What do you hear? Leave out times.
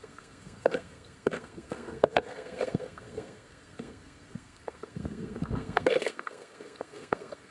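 Wooden spatula scraping and knocking against a metal pan and a steel plate as crumbled scrambled egg is scooped out and served. It comes as a series of irregular sharp clicks and scrapes.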